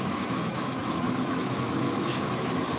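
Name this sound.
machine tool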